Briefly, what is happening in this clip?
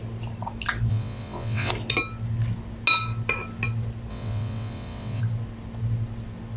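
Metal spoon clinking and scraping against a ceramic bowl at irregular intervals while someone eats instant noodles, with chewing between the clinks. A steady low hum runs underneath.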